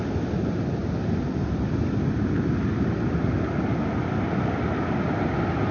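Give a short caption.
Storm surf on the Black Sea.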